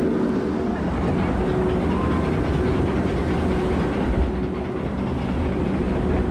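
Log flume boat being carried up a conveyor-belt lift hill: a steady mechanical rumble with fine rapid clicking and a faint hum that comes and goes.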